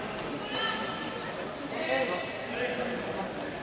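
Several people's voices calling out and talking in a large sports hall, over a steady background of crowd chatter.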